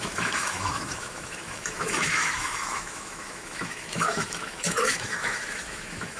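Metal ladle stirring a thick, simmering chicken liver curry in a metal pan: wet stirring sounds, with sharp clicks of the ladle against the pan about one and a half and four and a half seconds in.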